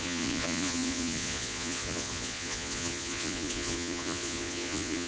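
Fried rice sizzling in a hot oiled frying pan as it is stirred and broken up with a wooden spatula: a steady fine crackle.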